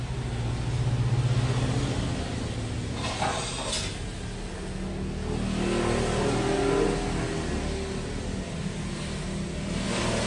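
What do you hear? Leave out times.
A motor vehicle's engine running, its pitch rising and falling as it speeds up and slows.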